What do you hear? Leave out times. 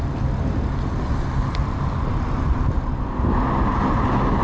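Wind rumble on the microphone of a camera riding along on a bicycle, mixed with road and traffic noise.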